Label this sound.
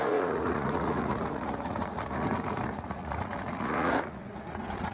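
race car engine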